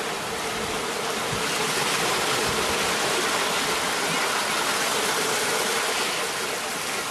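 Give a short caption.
Ocean waves breaking and washing up a beach.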